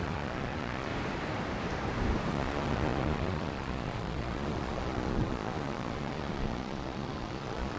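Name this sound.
ocean waves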